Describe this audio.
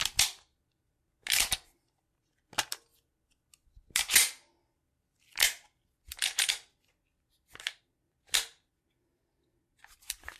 Taurus G2c Misc. Foley
Miscellaneous magazine release, reload, racking, and handling of my 9mm Taurus G2c. Multi-purpose. Recorded indoors using a Blue-Yeti microphone. Cleaned in Audacity.
9mm, action, firearm, foley, game, glock, gun, handgun, handle, handling, metal, military, misc, miscellaneous, pistol, police, rack, racking, reload, shooter, slide, Taurus, war, weapon